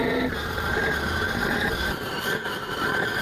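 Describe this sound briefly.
A homemade steam motorcycle's kerosene burner being lit from a kerosene-soaked rag.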